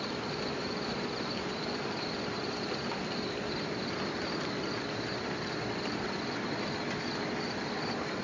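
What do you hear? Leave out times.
Crickets chirping in a steady high-pitched night chorus, with a steady low hum and faint hiss underneath.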